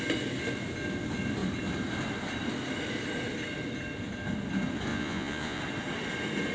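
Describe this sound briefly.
Freight train's container wagons rolling past close by: a steady rumble of steel wheels on rail.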